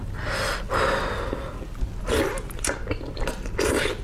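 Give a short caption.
Close-miked eating of a red-braised pork trotter: biting into the skin and chewing, with many short, irregular smacking clicks.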